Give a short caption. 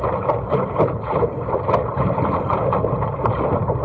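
Water rushing and splashing along a Laser dinghy's hull as it sails through chop, steady throughout, with frequent sharp ticks of spray and hull slaps.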